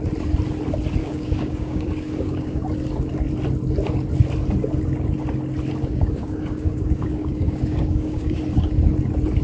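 A boat motor running steadily while under way, with a constant hum, over wind noise on the microphone.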